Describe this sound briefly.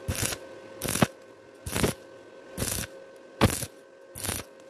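Stick (arc) welding electrode on thin galvanized square tube.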